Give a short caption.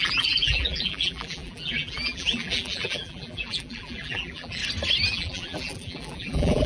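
Several domestic canaries singing and chirping together, a continuous high twittering and warbling that rises and falls in strength.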